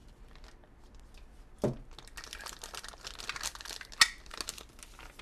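A thin clear plastic toy bag crinkling as it is handled and pulled off a plastic toy, with a soft thump about two seconds in and a sharp click about four seconds in.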